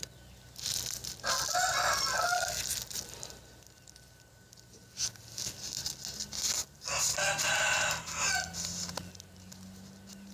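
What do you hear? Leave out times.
Scissors snipping through plastic sheeting wrapped around a tree's root ball, the plastic crinkling and tearing as it is cut.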